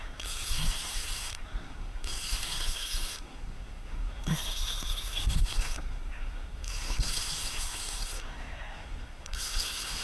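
A spinning fishing reel cranked hard in repeated bursts while speed jigging, its gears and line giving a rattling whir about every two and a half seconds. Two sharp knocks come a little past the middle.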